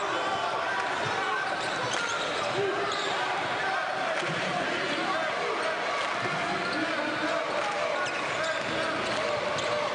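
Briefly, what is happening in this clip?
Basketball game sound in an arena: a ball dribbling on the hardwood court against a steady wash of crowd voices echoing in the hall.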